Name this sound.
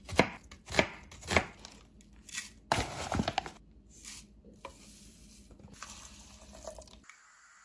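water tap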